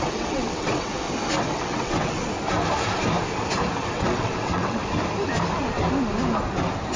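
Steam tank locomotive dressed as Thomas the Tank Engine (Oigawa Railway's C11) chuffing as it pulls away, its exhaust beats quickening from about one and a half to about two and a half a second over a steady hiss of steam.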